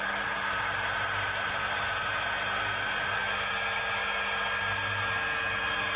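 Steady hum and whir of HO-scale model diesel locomotives running on track, their battery-powered motors turning and wheels rolling under boxcar and gondola, with a faint pulsing in the low hum.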